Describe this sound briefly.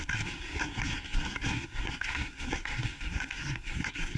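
Husky-drawn dog sled running over snow: a steady low rumble with frequent irregular knocks and clatters as the sled jolts along.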